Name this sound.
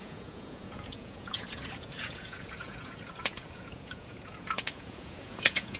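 pouring water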